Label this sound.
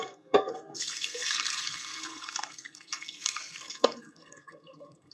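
pouring liquid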